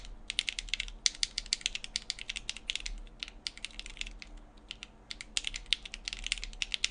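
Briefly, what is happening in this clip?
Typing on an ai03 Altair-X split mechanical keyboard with Gateron Baby Raccoon linear switches in a full polycarbonate plate, with stock springs and GMK keycaps. A fast, steady run of keystrokes broken by a few short pauses.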